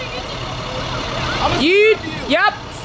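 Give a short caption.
Children shouting long calls from the open windows of a passing school bus, each rising and falling in pitch.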